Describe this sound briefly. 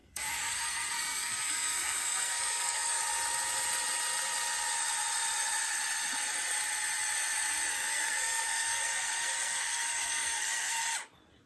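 Electric linear actuator's motor whining steadily as it extends and swings a hinged TV-mount arm down.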